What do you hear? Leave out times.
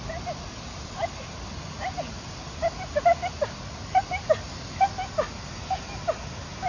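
A small dog yapping in short, high-pitched yips that come irregularly, often in quick clusters of two or three, while it runs the jump course.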